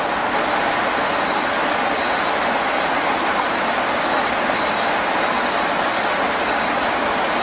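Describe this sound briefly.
Shallow stream water flowing steadily, a continuous even rush of running water.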